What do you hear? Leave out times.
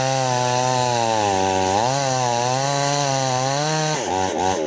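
H&L 5200 mini chainsaw's two-stroke engine running at high revs while cutting logs. Its pitch sags and recovers again and again as the chain bites into the wood and is eased off.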